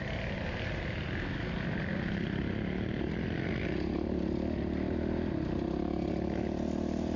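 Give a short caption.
Off-road dirt bike engine running under load on a dirt trail, heard from the bike itself, its pitch rising and falling as the rider works the throttle.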